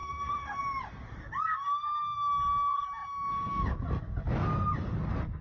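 A woman screaming on a slingshot ride: two long, high, held screams, the second starting about one and a half seconds in, followed near the end by a rushing noise and a short cry.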